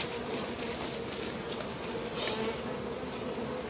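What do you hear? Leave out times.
A honey bee swarm buzzing in the air: a faint, steady, many-voiced hum.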